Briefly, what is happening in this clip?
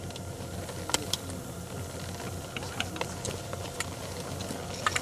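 Ski-lift queue ambience.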